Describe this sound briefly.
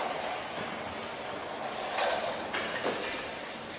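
Car assembly-line factory noise.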